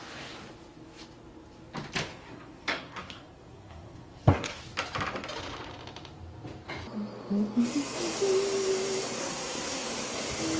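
Footsteps and door handling: a few knocks and clicks, the loudest a sharp door clunk about halfway through. Then water starts running with a loud steady hiss, and a pipe whine rises in pitch as it comes on and then holds.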